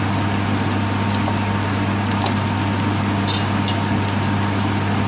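Steady low hum with faint, scattered crackles of sliced onions frying gently in a pan.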